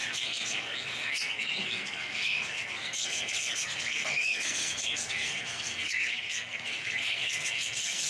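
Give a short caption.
Budgerigars chattering, a continuous stream of overlapping chirps and squawks.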